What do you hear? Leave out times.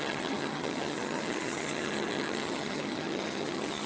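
Freight train's cars rolling past: steady rumble and clickety-clack of steel wheels on the rail joints.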